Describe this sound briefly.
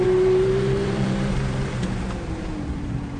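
Porsche GT3's naturally aspirated flat-six engine heard from inside the cabin under hard track driving, its pitch climbing repeatedly as it accelerates and dropping back at each gear change or lift for a corner.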